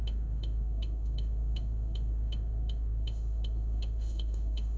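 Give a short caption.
Car engine idling while the car sits stopped, a steady low rumble heard from inside the cabin, with a fast, even ticking running throughout.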